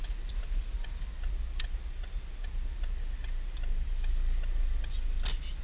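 Car turn-signal indicator ticking evenly, about three clicks a second, over the low rumble of the 2015 Ford Focus's diesel engine heard inside the cabin. One louder click comes near the end.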